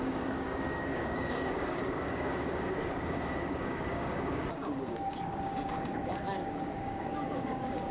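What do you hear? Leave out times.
Inside a diesel train's passenger car: a steady running rumble, with passengers talking throughout.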